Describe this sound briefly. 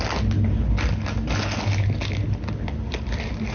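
Clear plastic bags holding ribbon cables and adapters crinkling as a hand moves them about.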